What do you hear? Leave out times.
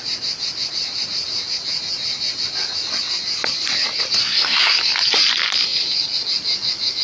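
Insects trilling, a steady high-pitched pulsing chorus.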